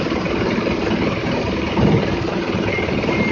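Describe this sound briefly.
Toyota forklift's engine running as it manoeuvres, with short high beeps of its reversing alarm now and then.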